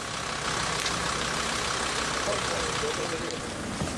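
Steady low rumble of a vehicle engine idling close by, with faint voices in the background.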